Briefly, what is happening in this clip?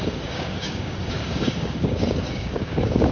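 Container freight train rolling past with a steady low rumble of wagon wheels on the rails. Five short bouts of high-pitched squealing come from the wagons.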